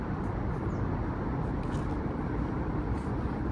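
Steady low outdoor background rumble picked up by a phone's microphone, with no distinct events; a word trails off right at the start.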